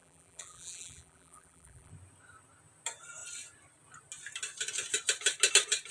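Steel spoon stirring curd and water in a steel bowl, whisking it smooth and free of lumps: soft scraping at first, then a quick run of light clinks against the side of the bowl near the end.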